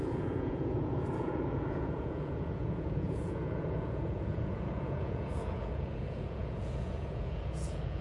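A steady low outdoor rumble, with several short high hisses scattered through it.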